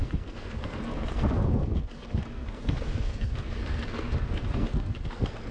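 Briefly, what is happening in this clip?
Wind buffeting the microphone: a loud, gusty low rumble that surges and drops irregularly.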